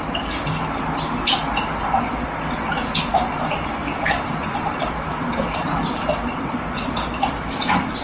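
Small splashes and drips of water in an open fish tank as a cat reaches into the water after the fish, coming as scattered short splashes over a steady hiss. The largest splashes come near the end.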